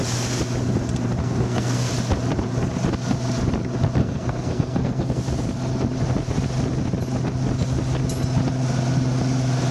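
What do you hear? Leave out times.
Bass boat running under power on open water: a steady engine hum with wind buffeting the microphone and water rushing past the hull.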